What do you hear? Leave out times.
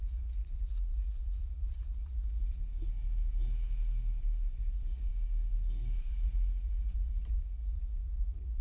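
Audi S4 engine idling, a steady low rumble heard from inside the cabin.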